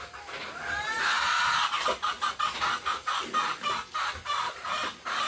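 Chickens clucking in a rapid string of short calls, starting about a second in.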